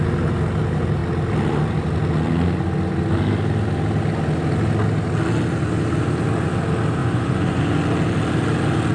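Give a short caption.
Farm tractor engine idling.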